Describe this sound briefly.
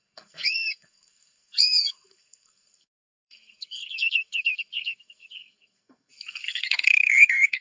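Western sandpipers calling as a flock.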